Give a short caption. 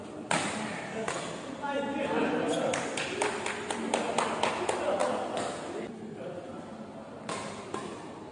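Badminton rally.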